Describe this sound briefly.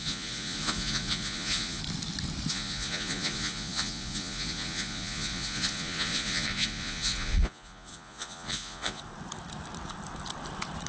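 A run of hammer blows nailing down spruce floorboards over a steady low hum.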